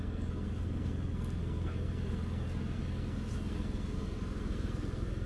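An engine running steadily at constant speed: a low, even hum that does not change in pitch.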